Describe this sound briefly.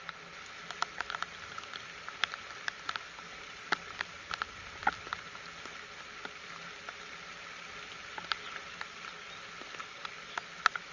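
Steady rain falling, an even hiss of patter.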